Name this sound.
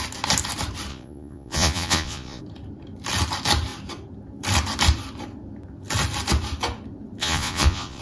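knife chopping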